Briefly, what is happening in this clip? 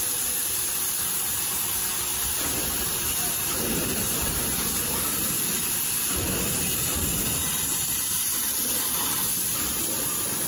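Oxy-fuel cutting torch on a CNC gantry hissing steadily as its gas jet cuts through thick steel plate.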